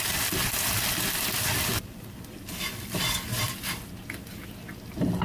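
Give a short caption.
Small dried shrimp sizzling in oil in a nonstick frying pan while a wooden spatula stirs them.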